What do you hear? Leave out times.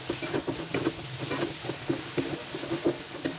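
Cut green beans and ground pork sizzling in a nonstick wok while a spatula stirs them, with irregular scrapes and taps of the spatula against the pan.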